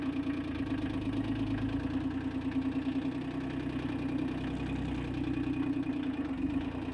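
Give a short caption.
Tractor engine running steadily while the tractor drives with a log on its front pallet forks, heard from the driver's seat.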